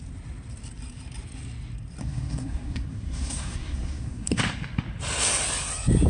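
The fuse of a firework mortar shell is lit: a sharp crack about four seconds in, then a hissing fizz as the burning fuse sprays sparks from the top of the mortar tube.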